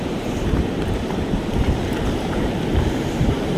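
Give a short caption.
Ocean surf washing onto the beach, with wind buffeting the microphone.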